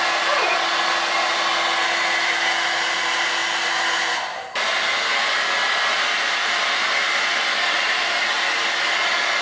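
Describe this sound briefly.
Steady hiss of a running shower's water spray.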